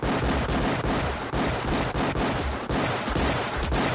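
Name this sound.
gunfire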